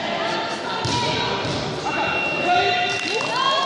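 Several people talking at once in a large, echoing sports hall, with a few thuds near the end.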